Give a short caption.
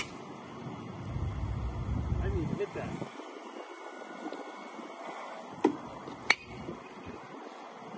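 Batting practice.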